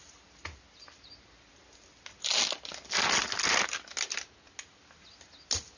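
Clear plastic film wrapped on a tree branch crinkling in several short rustling bursts in the middle, then a single sharp click near the end.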